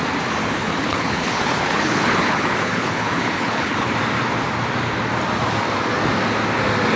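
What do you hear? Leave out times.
Steady road traffic noise from cars driving along a city street.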